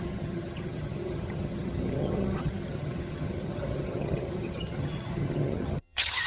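A vehicle driving at low speed, with a steady low rumble and a faint hum. About six seconds in it cuts off abruptly. A brief loud hiss-like burst follows.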